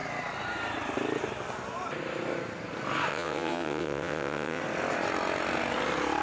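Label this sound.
motorcycle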